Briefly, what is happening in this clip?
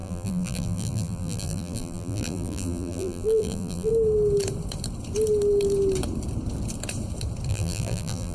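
Log fire crackling in a fireplace with a steady, swelling low wind.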